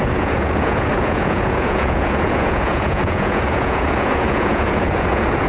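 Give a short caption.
Steady rush of wind and breaking seas washing along a cargo ship's hull, with wind buffeting the microphone.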